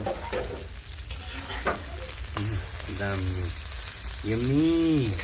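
Chicken sekuwa and potatoes sizzling on a stone slab heated over a wood fire, with a few sharp clicks. A person's voice sounds twice: briefly past the middle, then a longer call near the end that rises and falls in pitch.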